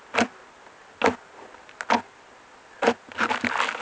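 Fluffy slime with beads being squeezed and pressed by hand: three sharp pops a little under a second apart, then a denser run of crackling squishes near the end.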